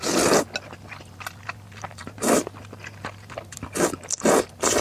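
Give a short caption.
Close-miked eating of snail noodles from a bowl.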